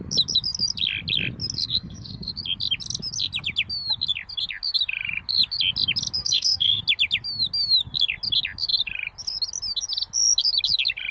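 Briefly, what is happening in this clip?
Songbird singing a long, nearly unbroken stream of quick high chirps and trills, with frequent short downward-sweeping notes.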